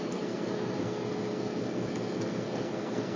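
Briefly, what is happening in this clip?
Pad printing machine running with a steady mechanical hum, with scattered faint clicks from the plastic binding parts being handled in its fixture.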